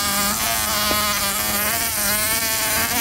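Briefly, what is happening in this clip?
Greenbottle fly buzzing faintly and continuously, its pitch wavering up and down: the distress buzz of a fly caught and being eaten by a velvet spider.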